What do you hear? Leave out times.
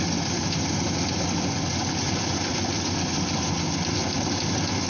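Rice combine harvester running steadily while it cuts rice: a dense, even engine-and-machinery noise that grows a little louder as the machine comes closer.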